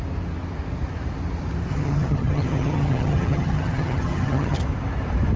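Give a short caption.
Steady low rumble of city traffic, with a Brightline passenger train approaching along the track from a distance.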